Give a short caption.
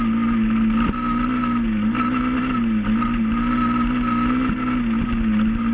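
SSR 110 pit bike's single-cylinder four-stroke engine running at steady cruising revs while under way, its pitch wavering slightly with the throttle.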